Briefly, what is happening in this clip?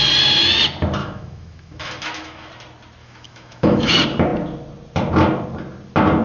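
Cordless drill with a nut-driver bit running down the fasteners on a fuel pump mounting flange.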